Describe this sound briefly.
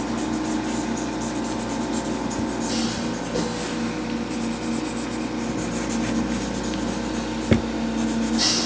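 Pencil shading on sketchbook paper: a steady scratchy rubbing of back-and-forth strokes that swells and eases as the hand works, over a steady low hum.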